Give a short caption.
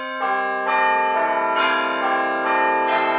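Church bells ringing a peal.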